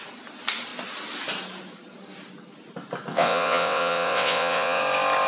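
Battery-powered electric water pump on a 19-litre water bottle switching on about halfway through and running with a steady hum, pumping water from its spout into a plastic cup. A few light clicks and knocks come before it starts.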